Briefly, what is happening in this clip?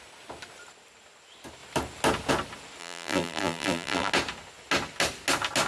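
A hammer striking bamboo as split-bamboo wall slats are fixed to a bamboo crossbeam.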